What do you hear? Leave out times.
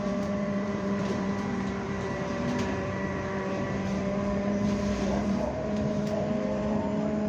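Inside a MAZ-203T70 trolleybus under way: a steady electric hum of several held tones, over road noise.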